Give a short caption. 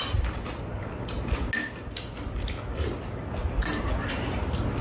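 Metal spoons and chopsticks clinking and scraping against ceramic bowls during a meal, in scattered, irregular clicks.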